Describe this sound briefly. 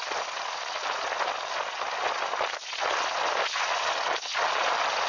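Charcoal fire in a small brick forge hissing and crackling steadily, with four sharper snaps.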